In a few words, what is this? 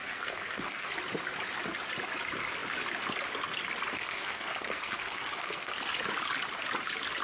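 stream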